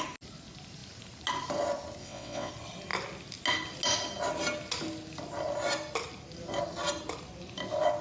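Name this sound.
cooking utensils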